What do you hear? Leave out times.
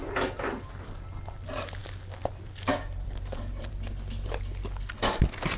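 Close-miked eating sounds: a bite into a toasted sub sandwich and chewing.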